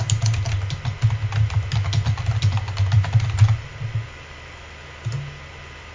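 Typing on a computer keyboard: a quick, irregular run of keystrokes for nearly four seconds, then it stops.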